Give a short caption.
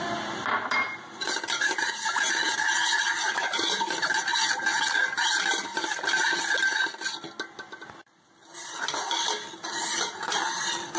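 A perforated steel skimmer stirs semolina roasting in hot fat in a steel pot, with quick clinks and metal scraping against the pan. The stirring comes in several stretches that stop abruptly.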